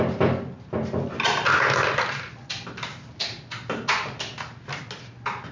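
Rubber Koso Apollo heated grip being twisted and pushed by hand onto the motorcycle's plastic throttle tube: a run of short, irregular rubbing strokes, with a longer, louder rub about one and a half seconds in.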